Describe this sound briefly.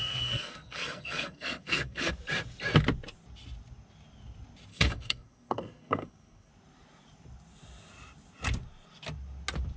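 Cordless drill driving a screw into a wooden board.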